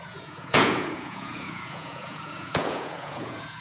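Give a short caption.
Sky-shot aerial fireworks going off.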